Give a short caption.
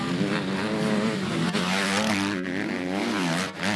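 Motocross dirt bike engines racing around a dirt track, their pitch climbing and dropping repeatedly as riders rev through the corners and jumps.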